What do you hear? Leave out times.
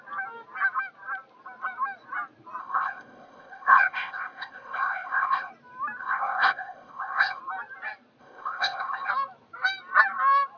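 A flock of Canada geese honking as it takes off and flies away.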